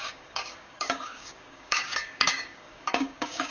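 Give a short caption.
Metal spoon scraping and clinking against a glass bowl as a wet vegetable salad is spooned out onto a plate.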